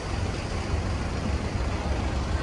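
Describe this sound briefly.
Steady low rumble of street traffic and engines, with the general noise of a busy city street.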